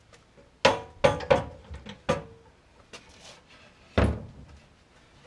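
A large glass rear windscreen being handled against a car's rear bodywork: a quick run of four sharp knocks with a short ring, starting about half a second in, then one heavier, deeper thud a couple of seconds later.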